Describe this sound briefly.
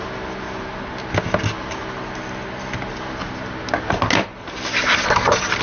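Handling noise from a roll of Tear & Tape double-sided adhesive tape being laid along a cardstock edge, with scattered light taps and rustles.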